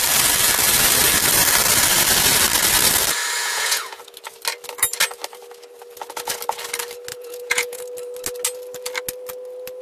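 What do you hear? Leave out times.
Wire-feed welder laying beads on steel sheet.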